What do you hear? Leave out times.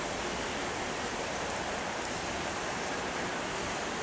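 Jet engines of a Boeing 737 airliner heard from a distance as it lands, a steady rushing noise.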